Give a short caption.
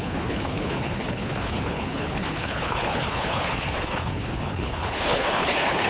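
Freefall wind rushing loudly over an action camera's microphone during a skydive, with the tone shifting several times as the airflow over the falling jumper changes.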